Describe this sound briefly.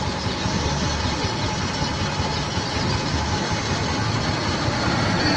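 Busy roadside traffic noise: minibuses and cars driving past, with people's voices in the background.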